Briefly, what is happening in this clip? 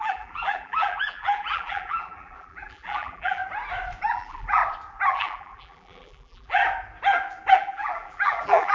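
A pack of boar-hunting dogs baying in rapid, overlapping barks and yelps.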